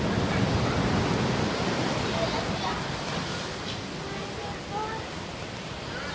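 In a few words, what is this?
ocean surf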